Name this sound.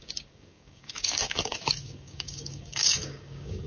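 plastic wrapper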